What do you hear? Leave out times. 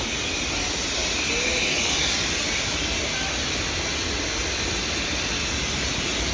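Steady rumble and hum beside a stopped electric multiple-unit train at a station platform, with no distinct knocks or announcements.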